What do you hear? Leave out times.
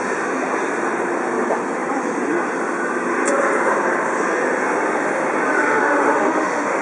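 Steady din of a busy city street crossing: a dense murmur of many voices over a continuous low traffic rumble, with no single event standing out.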